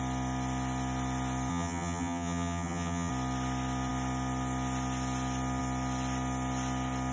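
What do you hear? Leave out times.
Small airbrush air compressor running steadily with a constant hum, and air hissing from the airbrush as it blows wet acrylic paint across the canvas.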